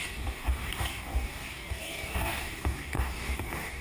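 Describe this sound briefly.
Distant dirt bike engine revving unevenly as it climbs a steep slope.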